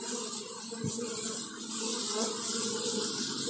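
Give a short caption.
Steady buzzing hum of a small honeybee swarm, with many bees flying close around the cluster.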